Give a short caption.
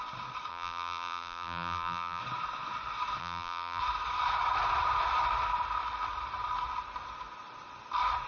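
Skis sliding and scraping over hard, icy snow.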